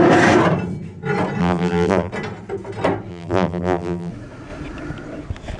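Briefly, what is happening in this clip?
Irregular rubbing and scraping with scattered clicks and knocks from metal parts under a 1964 VW bus, as an emergency brake cable is worked by hand through the frame.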